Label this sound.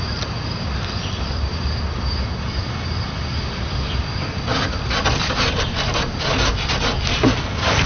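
tape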